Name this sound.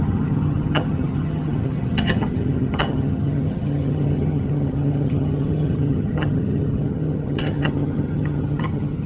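machine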